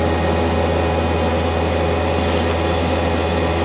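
Steady low hum with fan-like noise from a running kitchen appliance.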